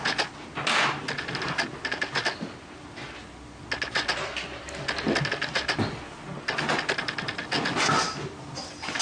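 Irregular clicks and knocks of tools and small objects being picked up and set down on a workbench, with a few louder knocks about half a second in and again near the end.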